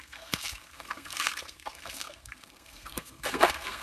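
River water splashing and sloshing in a few irregular bursts, the loudest a little before the end.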